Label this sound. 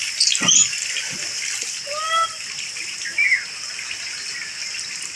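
cat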